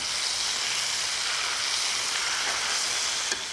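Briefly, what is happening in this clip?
Flour-dredged chicken breasts sizzling steadily as they sear in hot oil and butter in a skillet, with a few light clicks of metal tongs against the pan.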